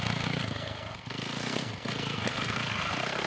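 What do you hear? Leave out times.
2010 Honda CRF450 dirt bike's single-cylinder four-stroke engine, ridden hard with the throttle opening and closing.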